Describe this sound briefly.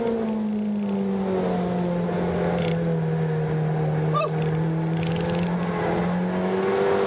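Car engine heard from inside the cabin, driven hard on a circuit.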